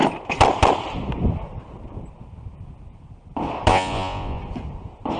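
Pistol shots from a red-dot-sighted semi-automatic handgun: two quick shots, a quarter second apart, just under half a second in, then a single shot about three and a half seconds in.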